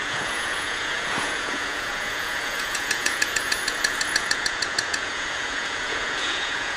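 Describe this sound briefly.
Steady hiss.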